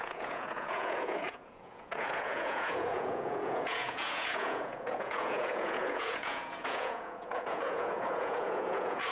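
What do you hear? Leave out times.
Skateboard wheels rolling on concrete and pavement, with the cracks and clacks of the board hitting the ground on tricks.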